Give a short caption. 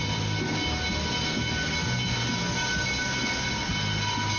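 Pennsylvania Railroad 643, an 0-6-0 steam switcher, hissing steam steadily, with several steady high tones over the hiss.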